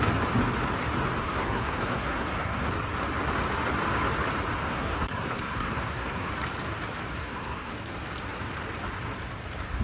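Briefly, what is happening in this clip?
Heavy rain falling steadily on a wooden deck, lawn and garden pots.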